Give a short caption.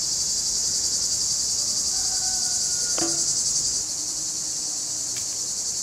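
Steady, high-pitched chorus of insects shrilling, with a few faint clicks.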